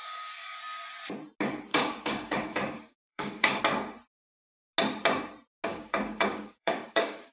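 A steady hiss with a faint whistle-like tone stops suddenly about one and a half seconds in. Then a hammer strikes the side wall of a wooden epoxy-casting mould, about fifteen sharp knocks in quick groups of two to five, knocking the mould wall loose from the cured resin slab.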